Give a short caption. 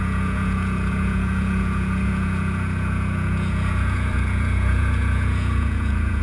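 ATV engine running steadily as the quad rides along a rough trail, its note holding at a fairly even pitch and level.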